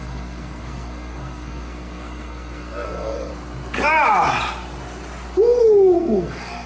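A man's startled cry of "God!" about four seconds in, followed by a longer hooting "ooh" that rises and then falls in pitch: his reaction to an electric shock from an electric eel. A steady low hum runs underneath.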